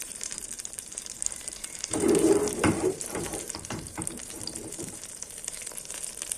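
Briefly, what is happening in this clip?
Sweet-potato batter frying in a skillet on a gas stove: a steady, high sizzle with light crackling throughout.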